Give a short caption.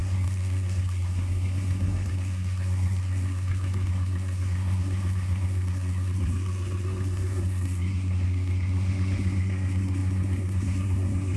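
Honda B16A 1.6-litre DOHC VTEC inline-four idling steadily, a freshly built engine being broken in.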